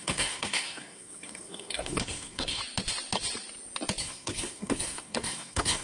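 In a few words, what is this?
hammer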